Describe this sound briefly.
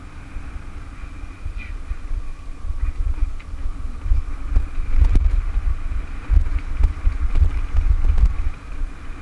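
Wind buffeting the microphone of a camera on a mountain bike descending a rough dirt trail, with short knocks and rattles as the bike goes over bumps.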